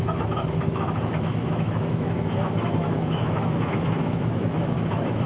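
Engine of a King Long XMQ6112GF city bus running steadily while the bus drives, heard inside the passenger cabin as a constant low hum mixed with road and body noise.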